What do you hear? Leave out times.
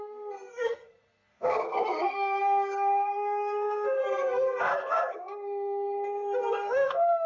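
Dogs left home alone howling.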